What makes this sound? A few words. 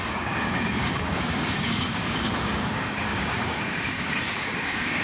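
train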